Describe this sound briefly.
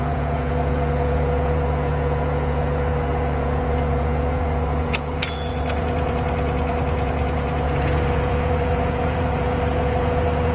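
Small gasoline engine of a portable water pump running at a steady speed.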